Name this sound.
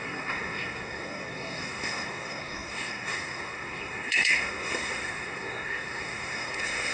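clicker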